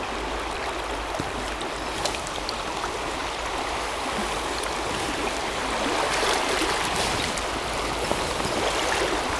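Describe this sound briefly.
Shallow freestone river running over stones in a riffle.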